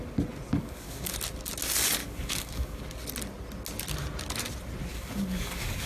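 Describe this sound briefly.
Scraper dragged through cold wax and oil paint on the painting surface.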